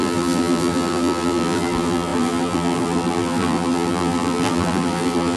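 Microwave oven running: a steady electrical hum with fan noise.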